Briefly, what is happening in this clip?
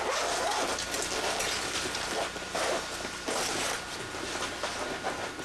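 Heavy clothing rustling and a zipper being worked in irregular bursts as coats and a hooded sweatshirt are put on and adjusted, ending in one sharp click.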